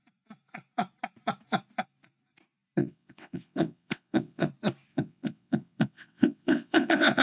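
A man laughing: a long run of short, quick chuckles, several a second, with a brief pause about three seconds in.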